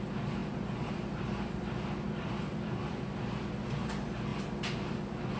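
A steady low hum throughout, with a couple of faint short clicks in the second half.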